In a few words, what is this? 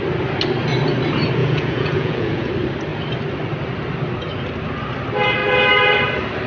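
vehicle horn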